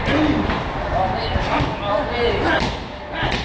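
Strikes landing on Thai pads and the body during Muay Thai padwork and clinching: several sharp slaps about a second apart, the loudest shortly before the end, with short shouted calls between them.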